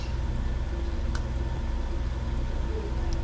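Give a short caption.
A few faint, scattered clicks from working a computer's mouse and keyboard.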